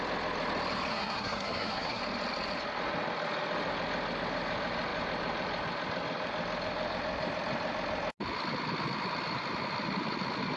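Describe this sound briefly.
John Deere 4640 tractor's six-cylinder diesel engine running steadily, with a constant whine above the engine's clatter.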